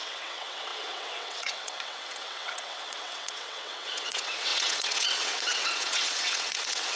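Campfire of dry twigs catching from a solid-fuel tablet. A few faint crackles come at first, then from about halfway the crackling turns into a quick run of sharp pops as the twigs take light.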